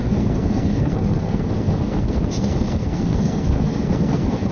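Passenger train running along the line, heard from an open carriage window: a steady rumble of wheels on the rails, with one short sharp click a little past halfway.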